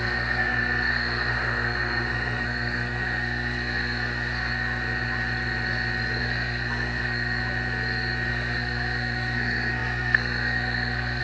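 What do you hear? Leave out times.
Steady electrical hum from the nest camera's audio, made of several constant tones from low to high, with no change in level.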